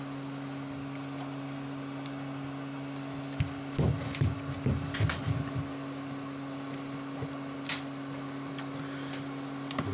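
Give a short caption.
A metal pry tool working under the cracked front glass of an Asus Nexus 7 tablet.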